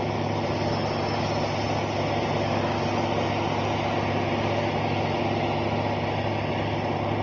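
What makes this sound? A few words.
engine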